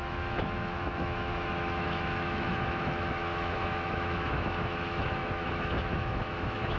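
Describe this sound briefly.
Outboard motor running steadily at cruising speed, pushing a small open boat through the water, with wind buffeting the microphone.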